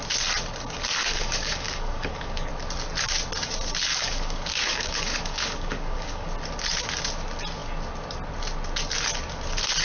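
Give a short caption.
Foil trading-card pack wrappers being torn open and crinkled by gloved hands, in irregular sharp rustling strokes with short pauses between them.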